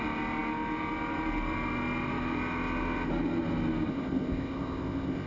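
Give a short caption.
Race car engine heard loud from inside its stripped, roll-caged cockpit, running hard on track. The revs climb and drop again several times as the car is driven around the circuit.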